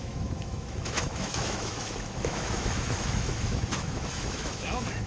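Wind buffeting the microphone of a camera on an open fishing boat, over choppy water washing against the hull. A sharp click about a second in and another about four seconds in.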